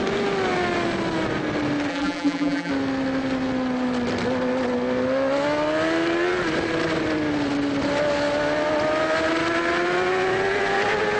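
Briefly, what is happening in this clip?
Racing motorcycle engine heard from onboard at race speed, its revs climbing under acceleration and falling as it slows for corners, several times over, with wind rushing on the microphone.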